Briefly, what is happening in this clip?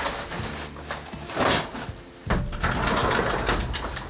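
A wardrobe's sliding door being opened. There is a knock.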